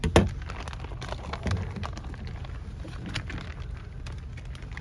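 Irregular clicks, knocks and rustling of gear being handled, with one sharper knock about half a second in, over a steady low rumble.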